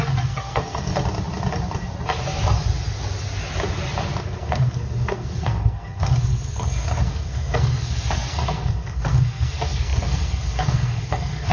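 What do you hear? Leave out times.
Mirage volcano eruption show: a loud, continuous deep rumble that swells and eases, with hissing surges several times as the fire effects flare.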